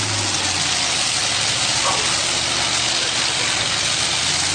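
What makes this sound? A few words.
tractor engine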